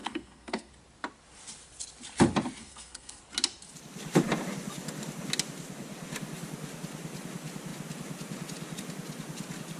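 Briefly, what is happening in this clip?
An engine running steadily with a fast, even pulse.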